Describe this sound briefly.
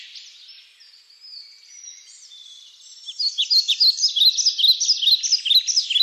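A small bird singing.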